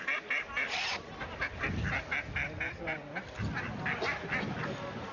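Mallard ducks quacking in three runs of short, rapid quacks.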